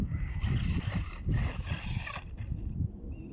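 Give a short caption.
Wltoys 12428 RC truck's electric motor and gearbox whining in repeated spurts as the throttle is worked on and off, the pitch varying with speed.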